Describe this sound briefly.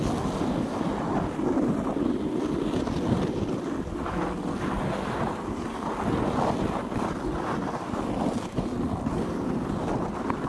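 Wind buffeting the microphone over the steady rushing scrape of a sledge sliding fast down a packed, icy snow run.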